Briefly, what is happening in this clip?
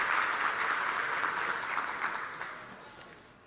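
Audience applauding.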